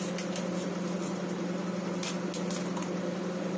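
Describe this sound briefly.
Plastic spoon stirring casserole powder into a watery sauce in a plastic bowl.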